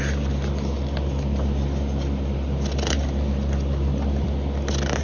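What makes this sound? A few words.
paper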